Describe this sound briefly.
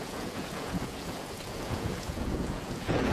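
Heavy rain pouring in a thunderstorm.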